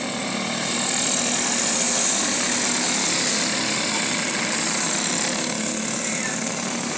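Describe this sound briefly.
Several small racing-kart engines running at speed as a pack of karts goes through the turn. Their high whines rise and fall in pitch as karts pass close by and accelerate away, over a steady lower engine note.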